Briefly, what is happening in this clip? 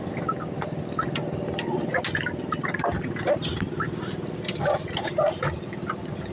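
Water dripping and splashing lightly as a fishing hand line is pulled up out of the sea by hand, with scattered small clicks and knocks over a faint steady low hum.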